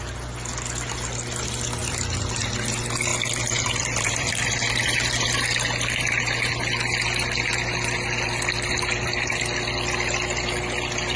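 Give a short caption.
Water trickling and splashing down the waterfalls of a paludarium, returned by small aquarium pumps through a hose, over a steady low hum.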